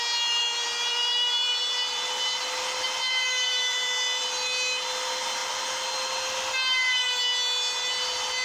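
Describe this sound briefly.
Compact handheld trim router running at full speed while shaping the edge of a wooden board. It makes a steady high-pitched whine with a rasping cutting hiss, and the pitch wavers slightly now and then.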